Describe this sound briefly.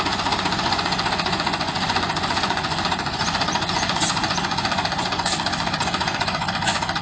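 Sonalika DI 35 tractor's three-cylinder diesel engine running hard and knocking steadily under heavy load, hauling a loaded sand trolley up a slope. Sharp clicks stand out above it now and then.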